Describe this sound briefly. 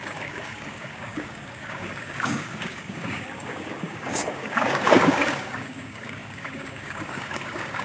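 A crowd of hybrid pangas catfish thrashing and splashing at the surface of a pond.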